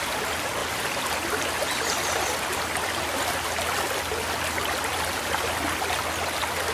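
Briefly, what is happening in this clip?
Steady rushing of a shallow river running over rocky riffles, a continuous even wash of water noise.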